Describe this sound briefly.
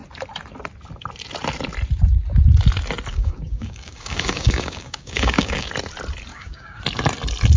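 Bare hands digging into and scooping wet clay mud, in irregular bursts with short pauses between them.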